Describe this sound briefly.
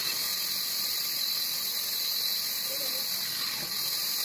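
Band saw blade cutting through a wooden block: a steady high-pitched hiss.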